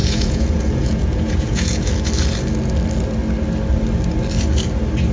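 Raw bacon rashers peeled apart by hand, making short sticky tearing and squishing noises several times, over a steady low hum.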